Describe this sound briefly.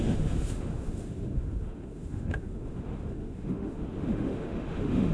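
Wind of a paraglider's flight rushing over the camera's microphone, swelling and falling in uneven gusts.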